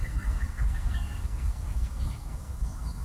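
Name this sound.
wind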